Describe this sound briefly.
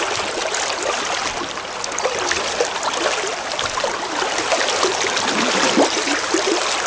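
Fast river current rushing steadily close by.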